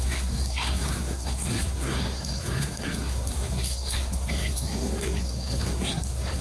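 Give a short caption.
Two dogs, a Brussels Griffon and a German Shepherd, playing tug over a leash, with scattered short yips and whimpers and occasional light clicks.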